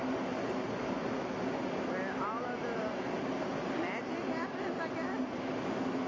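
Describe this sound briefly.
Steady machinery hum with a constant low drone filling a large, echoing brewhouse hall, with scattered voices of a tour crowd over it.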